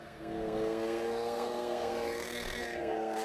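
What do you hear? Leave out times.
Off-road race SUV's engine approaching at high revs.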